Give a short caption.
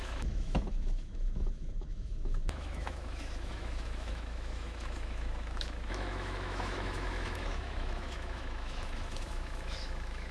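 Vehicle engine running slowly at low revs, a steady low rumble, as it crawls along a rough dirt track.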